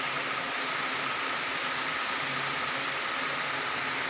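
Multi-head cord braiding machines running: a steady, even mechanical clatter and whir of bobbin carriers circling their tracks, with a faint steady high tone.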